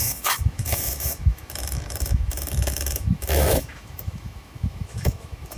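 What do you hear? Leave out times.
Fingertips rubbing and pressing along a plastic spoiler lip to bed it onto its adhesive tape, in irregular scuffs and rustles.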